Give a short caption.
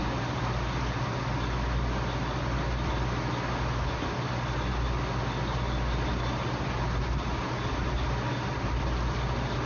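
Aquarium filter pump running: a steady low hum with an even hiss of water flow above it.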